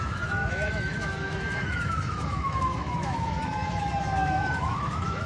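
A siren wailing in slow cycles: it rises quickly, holds its high pitch for about a second, falls slowly over about three seconds, then rises again about four and a half seconds in. A steady low rumble runs underneath.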